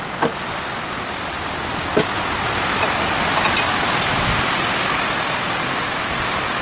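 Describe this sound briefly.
Steady outdoor background noise, like distant road traffic, with a handful of short sharp knocks and clicks: a steel bevel square and pencil being set down and tapped against a pressure-treated pine beam while marking it out.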